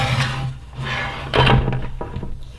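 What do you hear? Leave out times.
Large plastic bucket being tipped onto its side and shifted across a tabletop: two stretches of scraping and rubbing.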